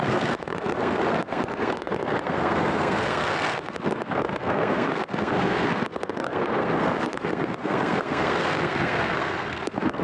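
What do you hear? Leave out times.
Fireworks salute: a continuous dense barrage of shell bursts and crackling, the bangs overlapping with no pauses.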